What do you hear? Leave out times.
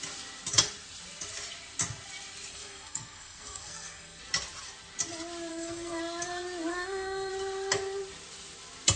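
Onion and garlic sizzling in oil in a stainless steel frying pan, the spatula scraping and clicking against the pan as it stirs.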